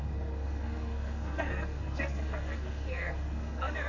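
Steady low rumble and hiss of a pond fountain's falling water, with a woman's voice starting to speak partway through.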